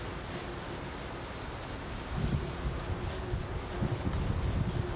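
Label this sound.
spray bottle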